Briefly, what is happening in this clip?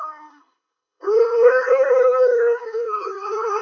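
Siberian husky howling.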